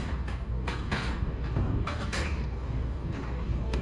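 Busy bowling-alley game-room din: a steady low rumble with a series of short knocks and clatters.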